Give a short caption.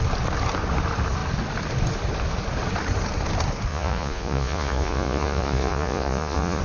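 Hardtail mountain bike riding fast down a rocky dirt trail: wind buffets the microphone throughout, over the crunch of tyres on gravel and the rattle of the bike over bumps.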